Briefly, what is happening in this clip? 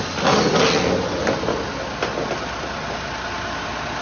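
Train running on the tracks: a steady mechanical rumble of engines and rolling wheels.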